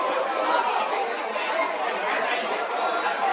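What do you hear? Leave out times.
Ballpark crowd chatter: many voices talking at once, at a steady level.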